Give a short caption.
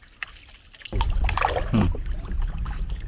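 Water trickling and lapping around a small fishing boat, with scattered light clicks.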